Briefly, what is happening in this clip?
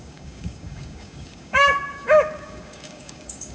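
Hunting beagle giving tongue on a rabbit's trail.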